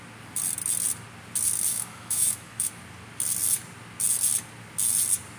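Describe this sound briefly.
Ratchet wrench clicking in short spurts, about ten back-swings at an uneven pace, as a bolt on a car's exposed automatic-transmission valve body is turned.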